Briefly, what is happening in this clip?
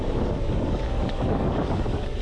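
Wind buffeting the camera microphone, with the tyres of a Trek Fuel EX 8 mountain bike rolling over wet grass on a downhill ride. The rush is loud and steady.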